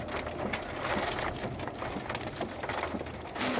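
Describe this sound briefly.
Heavy rain and wind rushing, with many sharp ticks of drops striking the chase vehicle, swelling and easing in strength.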